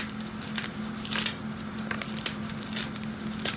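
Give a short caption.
Hands crushing and crumbling hard blocks of gym chalk, giving irregular crisp cracks and crunches as pieces snap and grind, close to the microphone. A steady low hum runs underneath.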